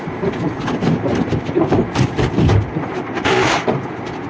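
Knocks and clatter as a chalkboard panel is taken down from a classroom wall, with a louder scraping burst about three and a half seconds in.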